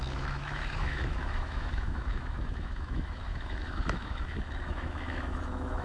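Piper PA-28 light aircraft's piston engine and propeller running steadily, with a noisy airflow hiss over the drone. A single sharp click about three and a half seconds in.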